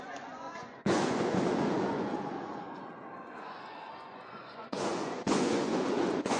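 Fireworks going off. A sudden loud burst about a second in fades over a few seconds, then three more burst in quick succession in the second half, each starting sharply and tailing off.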